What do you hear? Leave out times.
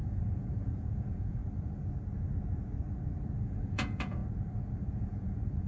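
Steady low rumble and machinery hum of a container ship under way at sea, with a constant drone held underneath.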